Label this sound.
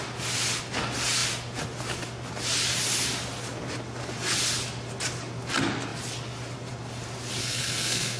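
cardboard box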